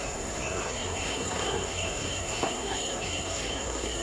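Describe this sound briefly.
Outdoor insect chorus, crickets or similar, buzzing at a steady high pitch.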